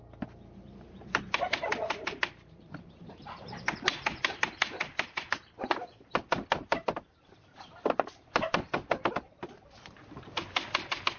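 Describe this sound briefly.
Hammer blows and a cordless impact driver driving screws into pine roof boards, heard as sharp knocks and runs of rapid clicking that stop and start, with brief pauses between.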